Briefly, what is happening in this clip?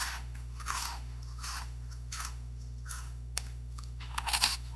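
Crunching and chewing of caramel-coated corn puffs and peanuts from a Caramel Corn & Peanut snack bag, in irregular crisp bites one after another, with a steady low hum underneath.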